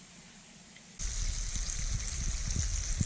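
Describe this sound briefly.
Flour-dredged kelp greenling fillets sizzling in hot oil in a frying pan.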